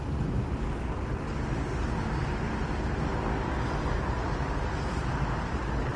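Steady city traffic rumble with wind noise on the microphone.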